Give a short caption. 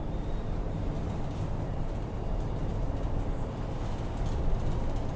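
Cabin noise of a Volvo B8RLE single-deck bus under way, heard from inside: the rear-mounted six-cylinder diesel and the tyres give a steady low running noise. A faint engine and driveline whine shifts in pitch now and then, and the body gives occasional knocks and rattles.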